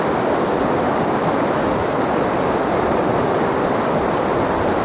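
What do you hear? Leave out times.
Steady rush of river water flowing over a shallow cobble riffle.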